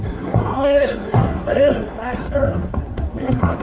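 Shouted voices of corner coaches and crowd around an MMA cage, broken up by a few dull thuds from the fighters' bare feet and kicks on the canvas.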